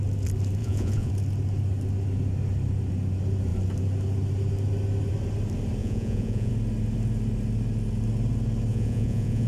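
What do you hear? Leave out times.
Engine and road noise heard from inside a moving vehicle's cabin.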